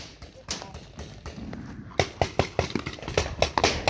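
Paintball markers firing: a rapid, irregular run of sharp pops, about five a second, setting in about halfway through. Before that there are only scattered clicks.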